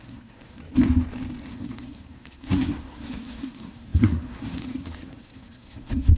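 Hands squeezing and crumbling crunchy compacted powder: four loud crunches, about a second, nearly three seconds, four seconds and six seconds in, each with a soft thud and a crackly crumble, with quieter sifting powder between them.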